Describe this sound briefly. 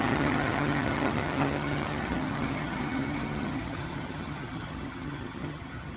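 Tarumi Railway Haimo 330-700 diesel railcar pulling away.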